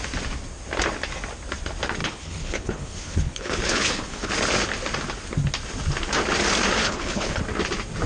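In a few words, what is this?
plastic sheeting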